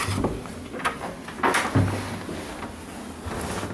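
An interior panelled door being opened by its brass knob, with the latch and door giving sharp clicks and knocks near the start and again about two seconds in.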